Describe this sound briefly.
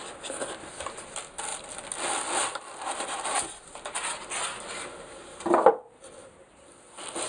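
Unpacking a cardboard box by hand: cardboard flaps, foam packing and a plastic bag around a speaker rustling and crinkling, with several louder knocks and scrapes.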